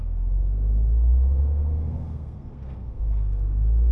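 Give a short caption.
Diesel engine of a MAN TGX 470 truck, a straight-six, heard inside the cab while driving.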